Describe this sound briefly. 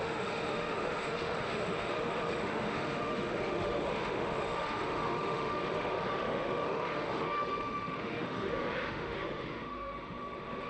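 Four Westland Gazelle helicopters flying past in formation: a steady high turbine and fenestron tail-rotor whine over rotor noise.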